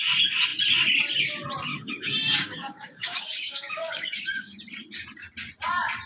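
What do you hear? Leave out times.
A mixed aviary of cockatiels, ring-necked parakeets and other cage birds chirping and squawking over one another, with quick trills and sweeping calls.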